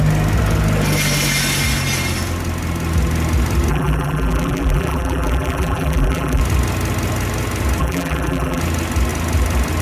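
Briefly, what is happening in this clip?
2012 Subaru Liberty's 2.5-litre petrol flat-four engine running steadily.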